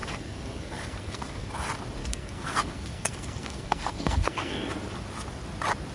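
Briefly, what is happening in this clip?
Knife blade scraping dirt off the stem of a freshly picked bolete mushroom, in faint, short, irregular scratching strokes.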